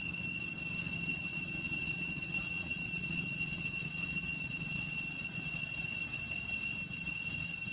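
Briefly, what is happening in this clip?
Insects droning steadily: an unbroken, even, high-pitched whine made of a few held tones.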